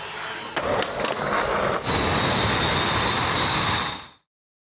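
Skateboard clacking and knocking on concrete, a few sharp hits in the first second or so. It is followed by a passing train, a steady rush with a thin high ringing tone, which cuts off suddenly a little after four seconds in.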